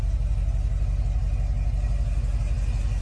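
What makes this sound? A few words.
truck engine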